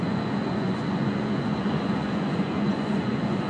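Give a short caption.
Steady cabin noise of an E5 series Shinkansen running: an even low rumble and rush that does not rise or fall, with a faint steady high-pitched tone over it.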